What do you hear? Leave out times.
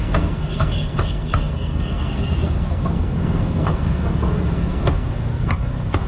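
Meat cleaver chopping roast meat, a long run of quick, irregular chops, over a steady low rumble of street traffic.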